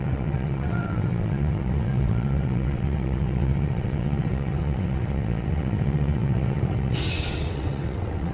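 Diesel freight locomotives rumbling steadily as the train crosses a steel truss bridge, with a brief hiss about six and a half seconds in.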